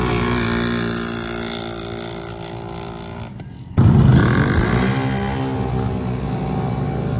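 ATV engine at full throttle racing down a dirt drag strip, its note holding steady and then fading away over about four seconds. Then there is an abrupt switch to another loud ATV engine, whose pitch drops quickly before it settles into a steady run.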